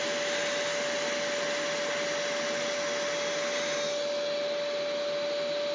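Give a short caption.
Shop-vac running steadily, with a constant motor whine over the rush of air.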